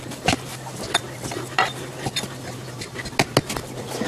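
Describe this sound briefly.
Irregular sharp clicks and light knocks, about fifteen of them, unevenly spaced and sometimes in quick pairs, over a faint steady low hum.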